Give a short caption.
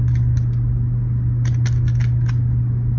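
Freight train passing, heard through a closed window: a steady low rumble with scattered light clicks and rattles over it.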